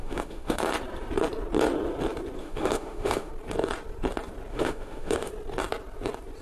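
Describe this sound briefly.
Close-miked chewing of jamun (black plum) fruit: many short, sharp mouth smacks and clicks at an uneven pace.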